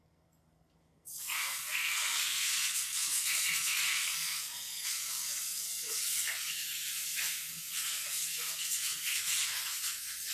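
A jet of pressurised gas hissing loudly and continuously, starting about a second in and wavering slightly in strength as it goes.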